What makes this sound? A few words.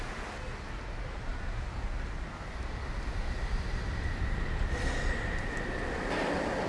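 machinery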